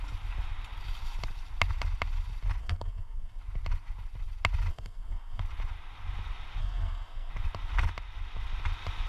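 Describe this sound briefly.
Mountain bike riding fast downhill over a dirt trail, with a deep wind rumble on the helmet camera's microphone. Many sharp clicks and knocks throughout as the bike rattles over roots and bumps, over a steady hiss of tyres on dirt.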